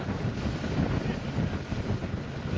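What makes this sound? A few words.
boat motor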